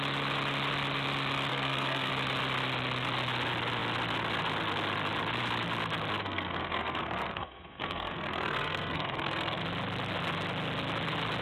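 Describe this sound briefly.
Vehicle engine running steadily while driving across soft desert sand, under a thick rushing noise.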